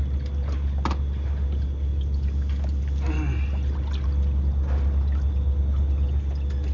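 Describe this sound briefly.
Water dripping and trickling with scattered small clicks and knocks from the wet catch being handled, over a steady low hum.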